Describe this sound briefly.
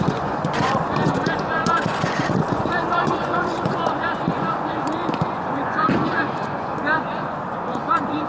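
Footballs being kicked on a grass training pitch.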